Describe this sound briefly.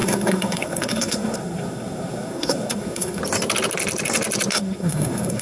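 A small carving blade cutting and scraping a groove into a wooden tool handle: a run of small clicks and scratches as chips come away.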